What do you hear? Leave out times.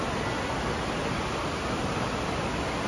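Water rushing out of an enclosed tube slide and churning in its splash-down run-out pool, a steady, even rush.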